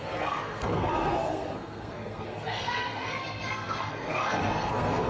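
Two heavy thuds of a body hitting the wrestling ring's mat, the first and loudest about a second in with an echo through the hall, the second near the end. Spectators, including children, shout throughout.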